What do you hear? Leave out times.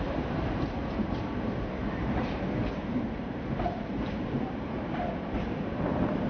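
Vintage Tatra T2 tram running along its rails, heard from aboard with the steady noise of wheels and running gear, inside a tunnel.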